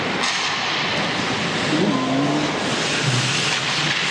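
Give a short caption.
Sound of an ice hockey game in a rink: a steady hiss of skates carving the ice and arena noise, with a few sharp knocks and a brief shout.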